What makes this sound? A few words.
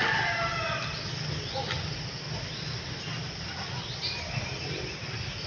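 rooster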